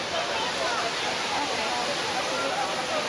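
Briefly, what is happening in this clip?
Waterfall cascades rushing steadily under the voices of a large crowd of bathers.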